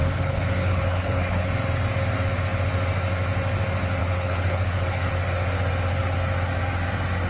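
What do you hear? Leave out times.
A Blaw-Knox PF400-A tracked asphalt paver's John Deere four-cylinder turbo diesel engine running at a steady speed, with a constant low hum.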